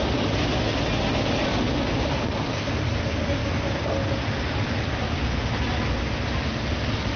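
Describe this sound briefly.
Articulated tram running through a covered terminal, a steady low noise.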